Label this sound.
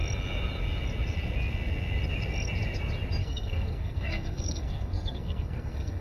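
sea waves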